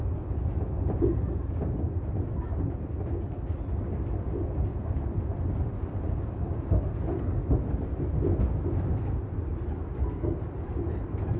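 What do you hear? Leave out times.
Shonan Monorail car running along its overhead rail, heard from inside the front car: a steady rumble and rattle.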